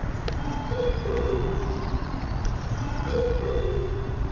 La sonnette de l'entrée de l'Ecole d'Art de Saint-Nazaire